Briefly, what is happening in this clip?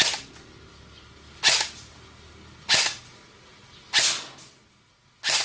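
E&C 308 M4 airsoft electric gun firing single shots on semi-auto through a muzzle-mounted chronograph during a muzzle-velocity test.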